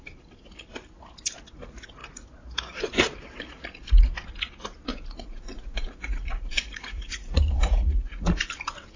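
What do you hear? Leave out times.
Close-miked chewing of rose tteokbokki and seaweed rice ball: wet, soft mouth sounds with light crunches, coming in irregular bites with short quiet gaps. A few sharper clicks stand out.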